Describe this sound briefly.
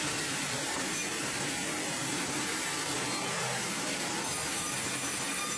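Band sawmill blade cutting lengthwise through a pine log with a steady rushing saw noise.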